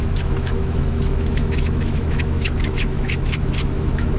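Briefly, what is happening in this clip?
Steel trowel scraping and tapping as mortar is scooped from a pan and pressed into a cracked concrete block joint: many short scrapes and clicks, irregular and continuous. Under it runs a steady low hum.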